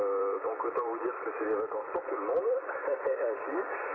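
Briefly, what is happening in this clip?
Single-sideband (USB) voice of a distant CB station received on a Yaesu FT-450 transceiver at 27.275 MHz and heard through its speaker. The speech is continuous, narrow-band and tinny, over steady background hiss.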